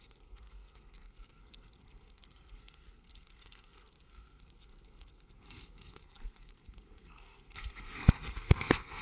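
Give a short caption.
Bicycle rolling along asphalt, heard from a handlebar-mounted camera: a steady low rumble of tyres and wind.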